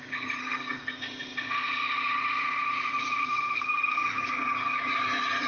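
Bandsaw running, its blade cutting through a cherry burl bowl blank with a steady high-pitched whine and rasp that firms up about one and a half seconds in. The blade has been on for weeks and is not as sharp as it could be.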